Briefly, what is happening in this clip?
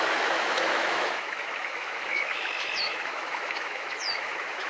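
Shallow trout creek running over a gravel riffle.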